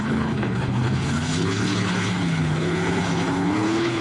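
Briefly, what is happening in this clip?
Mega truck engines under hard throttle, revving up and falling off again and again as the trucks race the track.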